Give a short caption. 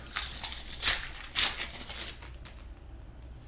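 Foil trading-card pack wrappers being torn open and crinkled by hand, in short, scattered bursts of tearing and crinkling.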